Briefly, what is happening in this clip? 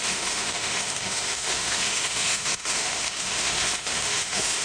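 Chicken wings sizzling in oil in a stainless steel frying pan, a steady crackling hiss.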